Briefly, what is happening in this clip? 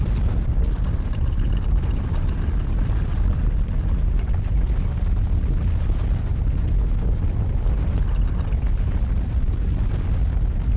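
Loud, steady deep rumble of earthquake ground shaking.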